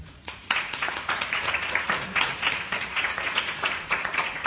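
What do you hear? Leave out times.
Audience applauding.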